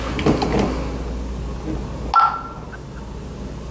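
Home security alarm keypad being disarmed: a knock at the start, a few faint key taps, then one short beep from the keypad a little past halfway.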